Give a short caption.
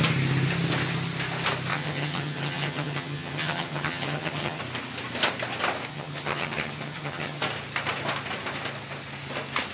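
Steady patter of rain falling on leaves and ground.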